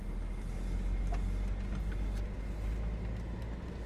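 Off-road vehicle's engine and drivetrain running with a steady low rumble as it drives along a grassy dirt track, heard from inside the cab, with a few faint knocks.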